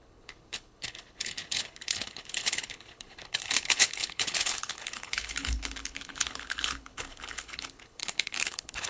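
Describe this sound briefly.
Clear plastic packaging and card-backed pins being handled: irregular crinkling of plastic with many light clicks and taps.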